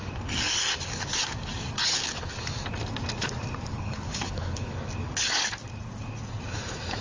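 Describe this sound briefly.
A Blind Horse Knives Bushcrafter knife blade slicing through a sheet of printer paper in a few short hissing strokes.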